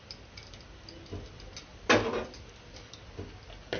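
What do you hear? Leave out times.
Scattered light clicks and taps as boiled potatoes are mashed and mixed with spice masala in a bowl.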